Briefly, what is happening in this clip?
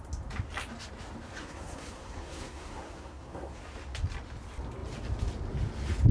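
Paper backing peeled off and foil insulation pressed by hand onto a van's bare steel wall panel: rustling and crinkling with scattered ticks.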